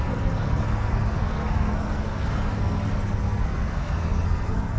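Steady low drone of the pumps at a warm-water outlet, with the even rush of the churning discharge water.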